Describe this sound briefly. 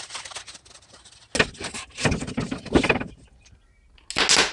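Paper towel rubbing and rustling as a small plastic tab is wiped clean.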